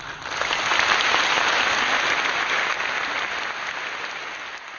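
Audience applauding: the clapping breaks out suddenly, is at its fullest about a second in, then slowly thins and fades.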